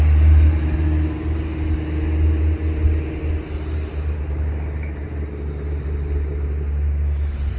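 Low rumble of a passing road vehicle, fading away, with church bells faintly ringing behind it.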